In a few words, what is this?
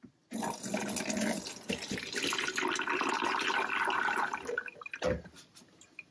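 pouring liquid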